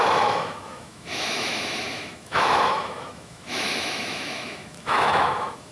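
A man's deliberate, moderately deep breaths in a slow, even rhythm: focus breaths, deeper than normal but not very deep. Quieter, steadier breaths alternate with louder ones that start sharply and fade, about one full breath every two and a half seconds.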